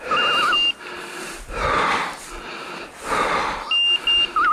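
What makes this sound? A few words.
dog beeper collar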